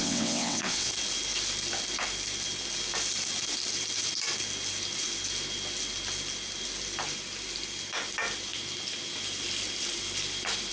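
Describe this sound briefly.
Shrimp simmering and sizzling in boiling 7 Up with garlic and oil in a wok, while a wooden spoon stirs them and knocks against the pan in scattered sharp clicks.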